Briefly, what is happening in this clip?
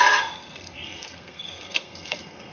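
A spatula scraping and knocking against a nonstick pan while mashing boiled potato and green peas into a simmering pav bhaji gravy.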